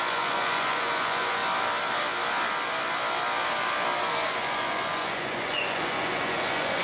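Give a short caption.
Board sanding and edging line running: electric motors, sanding heads and roller conveyors make a loud, steady mechanical noise with several steady whining tones over it.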